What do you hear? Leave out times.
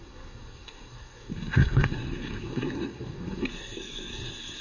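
Scuba diver breathing underwater through a regulator.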